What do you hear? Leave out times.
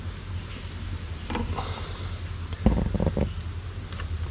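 Close handling sounds of electrical tape being wrapped around a switch's wiring: faint rustles and clicks.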